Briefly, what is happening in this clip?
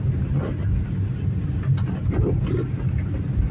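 Car driving on an unpaved dirt road, heard from inside the cabin: a steady low rumble of engine and tyres, with scattered knocks and rattles from the rough surface.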